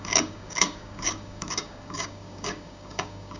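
Metal palette knife scraping oil paint across a textured OSB board in short, faint strokes, about two a second.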